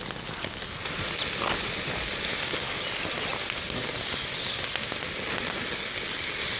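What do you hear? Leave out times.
Glazed pork spare ribs sizzling on a wire grill over an open wood fire, with sharp crackles and pops from the fire now and then.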